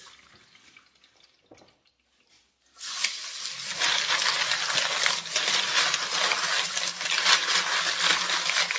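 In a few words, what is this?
water tap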